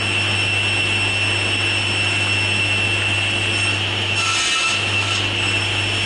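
A 1¾ hp table saw running steadily with a faint high whine. About four and a half seconds in, the blade crosscuts a board on a crosscut sled in a short burst of sawing noise lasting about half a second.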